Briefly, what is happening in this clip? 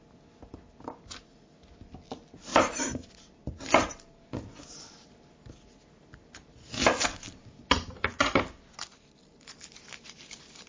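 Chef's knife cutting through a white cabbage and knocking on a wooden chopping board.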